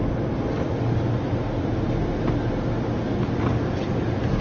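Steady rumble and water spray of a Belanger SpinLite conveyor car wash tunnel, heard muffled from inside a waiting vehicle's cab, with a single sharp click near the end.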